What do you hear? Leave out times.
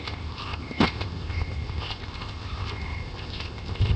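Goats chewing and biting broad bean (fava) pods.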